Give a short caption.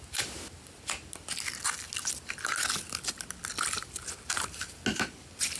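Glossy slime pulled from its plastic tub and stretched by hand: a run of small wet clicks and sticky squishes.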